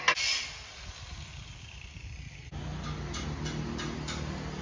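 A motor running with a steady low hum and a regular tick about three times a second. It comes in suddenly a little past halfway, after quieter steady background noise.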